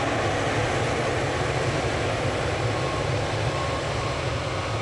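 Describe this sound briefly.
Jet airliner's engines running loud and close.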